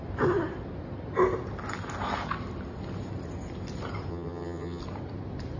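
Two short breath sounds from a dog with congestive heart failure, about a second apart, followed by a few faint high clicks.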